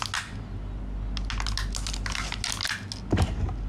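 A clear plastic clamshell food container being handled: a quick cluster of sharp clicks and crackles, then a longer run of them from about one and a half seconds in. A single soft low thump follows near the end.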